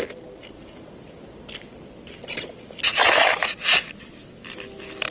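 RC buggy hitting the dirt right at the camera: one loud crunching impact about three seconds in and a smaller one just after, with faint scattered clicks of gravel before them.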